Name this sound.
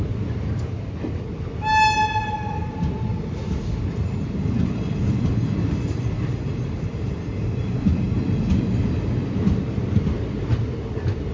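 train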